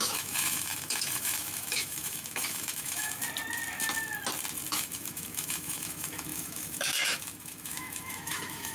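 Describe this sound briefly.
A spatula clicking and scraping against a metal pan of eggplant simmering in sauce.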